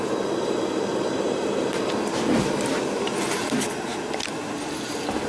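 Military Coleman 200A infrared lantern burning, its pressurized burner giving a steady hiss, with a few light clicks and a knock about two and a half seconds in.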